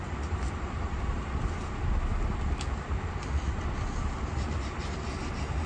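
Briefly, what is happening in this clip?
Fingers pressing and rubbing loose coloured sand into the sticky adhesive of a sand-art sheet, a soft scratchy rubbing with a few faint ticks of grains, over a steady low rumble.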